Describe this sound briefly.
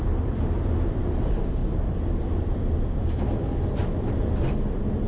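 Old museum tram running on street track, heard from the driver's cab: a steady low rumble of motors and wheels, with scattered short clicks and knocks through it.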